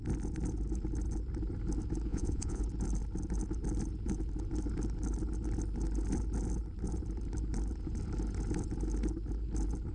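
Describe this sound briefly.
Bicycle riding on a gravel trail: a steady low rumble of wind on the microphone and tyres rolling over gravel, with fine rattles and crackles from the ride throughout.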